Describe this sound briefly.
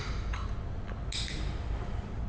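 Aluminium Pepsi can opened by its ring-pull.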